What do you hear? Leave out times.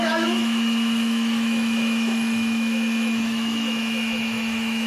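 Handheld electric air blower motor running with a steady whine, blowing air up through a funnel to hold a ball aloft.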